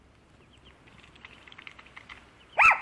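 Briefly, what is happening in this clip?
Small dog barking.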